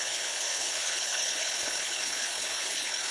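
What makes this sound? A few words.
reciprocating saw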